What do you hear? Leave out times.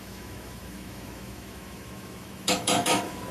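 Metal fork and pan lid clanking against a cast-iron skillet as the lid is set on and the fork laid down.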